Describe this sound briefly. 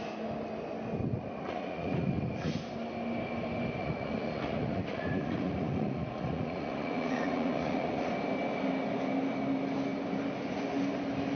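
Class 66 diesel locomotive's two-stroke V12 engine running as the locomotive moves slowly.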